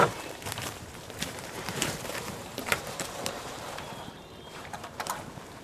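Pack goat moving through dry brush and fallen twigs, with scattered crackles and snaps of breaking sticks and rustling leaves that thin out after about four seconds as it moves away.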